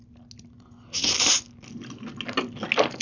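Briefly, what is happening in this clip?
Close-miked eating sounds of thin spicy wheat noodles (golbaengi somyeon).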